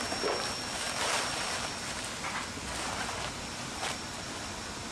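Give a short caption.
Napa cabbage being salted for kimchi: the leaves rustle and crunch as gloved hands pull them apart and press them down.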